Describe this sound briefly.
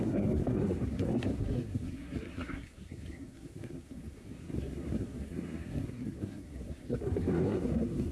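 Gusty storm wind buffeting the microphone, a low rumbling rush that swells and fades.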